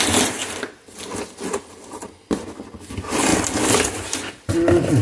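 Cardboard and crinkled paper packing rustling and scraping as a long white product box is worked out of a torn shipping carton. Near the end a low steady hum begins.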